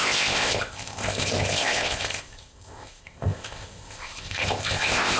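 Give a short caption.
Soapy water sloshing and squelching as hands press, squeeze and swirl large foam sponges in a basin.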